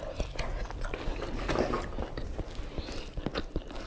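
Eating sounds: irregular clicks and smacks of chewing and biting, with fingers mixing rice and curry on the plate.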